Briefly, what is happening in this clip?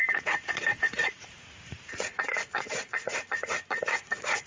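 Stone roller pounding and crushing spices on a flat stone grinding slab (sil-batta).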